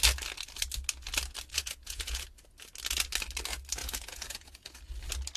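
Foil trading card pack being torn open and its wrapper crinkled in the hands: a dense crackling rustle that dies away about five seconds in.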